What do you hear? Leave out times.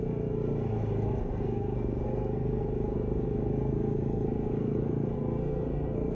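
Engine of the small vehicle carrying a homemade weed wiper, running steadily as it drives along a crop row.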